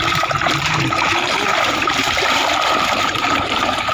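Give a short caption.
Pond water splashing and sloshing as men wade through the shallows hauling a seine net.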